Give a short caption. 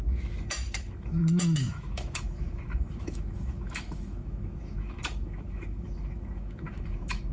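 Fork and spoon clinking and scraping against ceramic plates as someone eats, in scattered sharp clicks.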